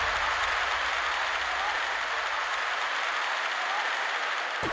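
Large concert crowd applauding and cheering steadily in an arena. There is a short low thud near the end.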